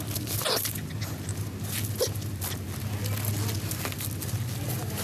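Lakeland terrier puppies pawing and scrabbling in gravelly sand, with a few short, sharp sounds: one just under a second in, one about two seconds in, and a smaller one near the end.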